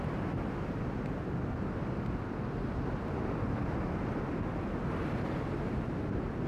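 Hurricane swell breaking on the beach as a steady roar of surf, with stiff offshore wind buffeting the microphone.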